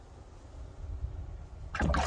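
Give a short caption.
Hand moving in standing water in a Toyota Prius's spare-tire well, with a couple of small splashes.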